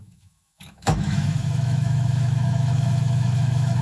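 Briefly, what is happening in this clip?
Hotpoint 1012 spin dryer running at speed with a load of nappies: a loud, steady motor hum with a whining overtone.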